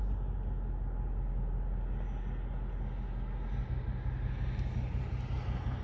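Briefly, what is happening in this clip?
2020 Ford Mustang GT's 5.0-litre V8 idling steadily through its active exhaust, heard from inside the cabin.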